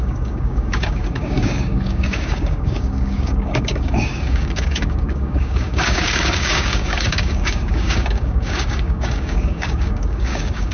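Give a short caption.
Eating sounds from a tuna sandwich and salad.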